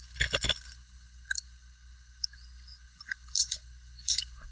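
A few sharp clicks over a low steady hum, the loudest about three and a half and about four and a quarter seconds in.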